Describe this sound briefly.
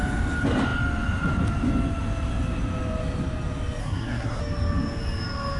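Electric train's motor whine sliding slowly down in pitch as the train brakes into a station, over a steady rumble of wheels on rail.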